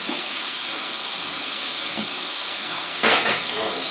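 Mushrooms and onions frying in a pan, a steady sizzle, with one short loud burst of noise a little over three seconds in.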